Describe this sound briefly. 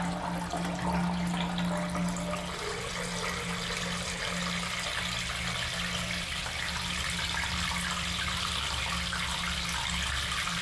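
Steady rushing noise with a low steady hum underneath.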